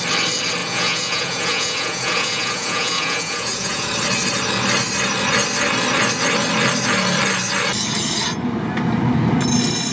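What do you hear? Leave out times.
Large motor-driven grinding wheel grinding the steel blade of a butcher knife made from truck leaf spring: a steady hissing rasp of steel on the stone over a steady motor tone.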